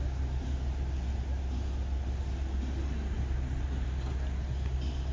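Road traffic: cars creeping along slowly, heard as a steady low rumble with a faint engine hum.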